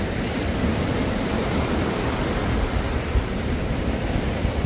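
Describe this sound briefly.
Small ocean waves breaking on a sandy beach.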